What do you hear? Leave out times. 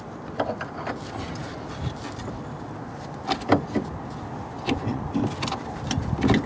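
Scattered metallic clinks and knocks from car front-suspension and hub parts being handled and fitted by hand, with gloves rustling close to the microphone.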